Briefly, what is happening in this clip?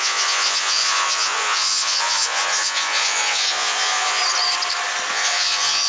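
1/10 scale RC rock crawler driving: a thin electric motor whine that shifts in pitch with throttle, over steady clicking and crunching of tyres on rocks and gravel.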